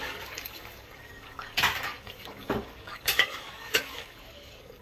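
Metal ladle scooping boiled chickpeas out of a pressure cooker and tipping them into a steel kadai, with about four sharp clinks of metal knocking on metal pots in the middle of the stretch.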